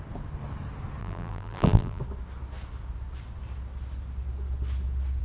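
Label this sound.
hose connector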